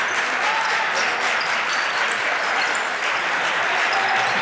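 Crowd noise in a basketball gym: spectators applauding and cheering in a steady wash, with short high squeaks of sneakers on the court here and there, clearest near the end.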